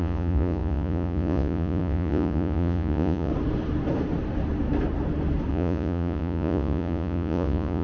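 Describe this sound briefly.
A JR Central 313-series electric local train running along the track, heard from aboard: a steady rumble and hum with frequent clicks from the wheels on the rails.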